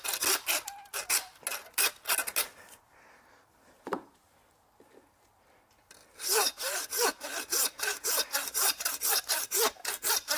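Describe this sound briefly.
Hand bone saw cutting through a lamb's leg bone to take the knuckle off, in quick back-and-forth rasping strokes.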